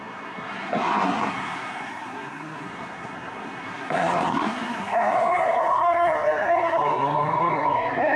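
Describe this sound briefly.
Siren of a fire department paramedic squad as it pulls out: one long wail that slides slowly down.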